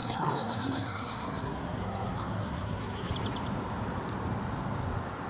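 A small bird singing: a quick run of high, rapidly repeated notes in the first second and a half, then a few fainter notes, over a steady low background noise.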